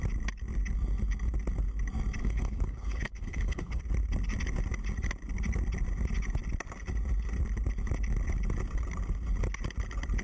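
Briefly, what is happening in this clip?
Wind rushing over the camera's microphone as a mountain bike descends a dirt singletrack at speed: a loud, steady low rumble. Frequent knocks and rattles come from the bike and camera jolting over the trail, with a few brief dips as the speed eases.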